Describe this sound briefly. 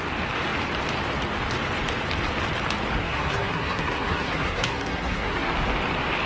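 A faint, steady hiss like rain.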